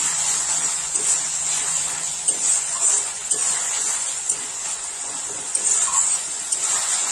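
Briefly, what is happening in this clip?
Metal spatula stirring and scraping a tomato-and-onion masala around a steel kadai while it fries down, with a steady sizzle and many sharp clicks of the spatula against the pan.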